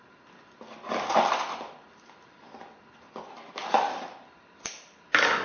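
Handling noises as a raw chicken is trussed with kitchen string: three short scraping, rustling sounds and one sharp click.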